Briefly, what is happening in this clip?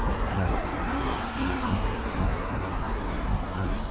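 Steady road traffic on a multi-lane city street.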